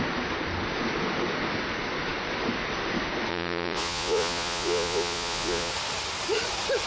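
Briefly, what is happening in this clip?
Waterfall rushing steadily into a rock pool.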